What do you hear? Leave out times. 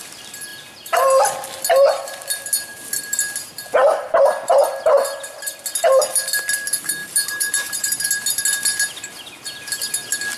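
A single rabbit hound baying while running a rabbit's trail.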